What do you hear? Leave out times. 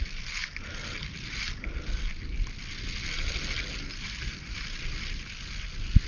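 Wind buffeting the microphone over small waves lapping at the bank.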